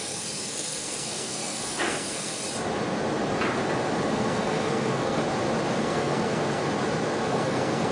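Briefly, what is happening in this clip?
A 130 W laser cutting machine running while it cuts carpet, giving a steady, even rushing machine noise.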